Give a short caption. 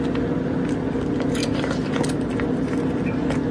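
A hairless Sphynx cat biting and chewing at something, making quiet, irregular small crunches and clicks over a steady low hum.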